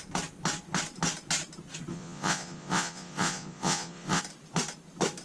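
Rubber mallet tapping repeatedly on a Holley four-barrel carburettor to knock a stuck part loose: a steady run of sharp taps, about three a second at first, then a little slower.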